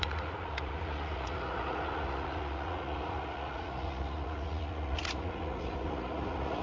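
Distant XPT diesel passenger train running, a steady engine drone with a low hum. A few sharp ticks near the start and one about four and a half seconds in.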